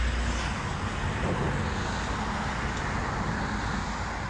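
Steady outdoor hum of road traffic, with a low wind rumble on the microphone that stops in the first second.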